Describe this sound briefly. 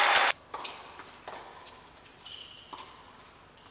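Tennis ball rally on an indoor hard court.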